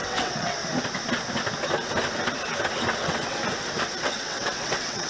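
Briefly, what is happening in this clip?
Chance Rides miniature park train running, its engine humming steadily while the wheels click repeatedly over the rail joints, heard from the passenger car just behind the locomotive.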